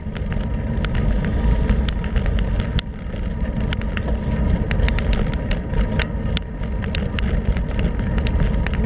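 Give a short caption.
Wind rush and road rumble on a handlebar-mounted GoPro on a road bike at riding speed.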